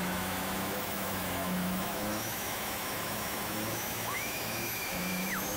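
Volvo semi-truck's diesel engine revving hard and held at high revs, loud, the pitch stepping up and down with the throttle.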